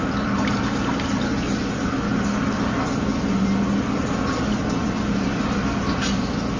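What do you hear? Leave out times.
Thin stream of water trickling from a plastic bottle into a bowl of water, with small splashes and drips as a cat drinks from it.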